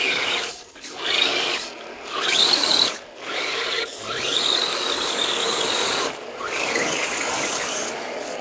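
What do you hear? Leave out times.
Electric motors and gearboxes of radio-controlled scale off-road trucks whining in short bursts of throttle as they drive through a mud puddle, each burst rising in pitch and cutting off suddenly, about a dozen times.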